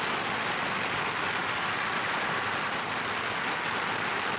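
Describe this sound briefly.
Strings of firecrackers going off in a continuous, dense crackle of rapid bangs that blend into one another.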